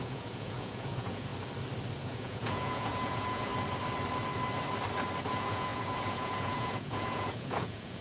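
Epson WorkForce inkjet printer running its initialization cycle after an ink cartridge replacement: a steady low mechanical hum, with a motor whine that starts about a third of the way in and runs for about four and a half seconds, then a knock near the end.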